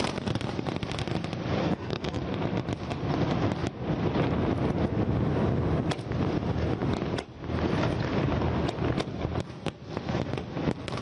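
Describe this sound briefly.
Fireworks display in full barrage: shell bursts, bangs and crackle overlap without a break.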